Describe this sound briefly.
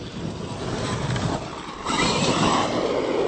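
Large XRT RC truck on 12S brushless power running close by.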